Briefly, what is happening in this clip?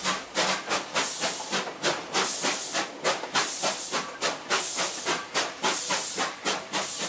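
Ex-Queensland Government Railways narrow-gauge tank steam locomotive 1047 working along, heard from its footplate.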